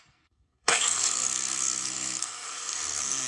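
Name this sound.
angle grinder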